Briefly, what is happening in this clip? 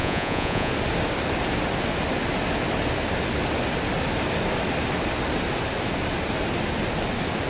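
Steady rain falling, an even hiss.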